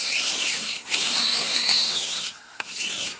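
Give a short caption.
Radio-controlled truck's motor and gears whining in bursts as it drives and spins its tyres through snow, the pitch rising and falling with the throttle.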